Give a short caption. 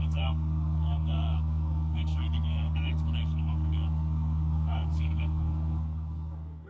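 Car engine running at a steady cruise with road noise, heard from inside the bare cabin of a roll-caged race car.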